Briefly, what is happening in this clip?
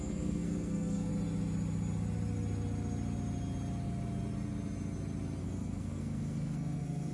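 Front-loading washing machine spinning: a loud steady motor whine and hum.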